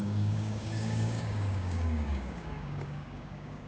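A motor vehicle's engine running close by as a loud, steady low drone that drops away about two and a half seconds in.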